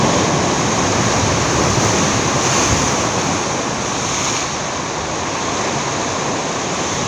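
Sea surf washing against jetty rocks, with wind on the microphone: a steady rush that eases a little after the middle.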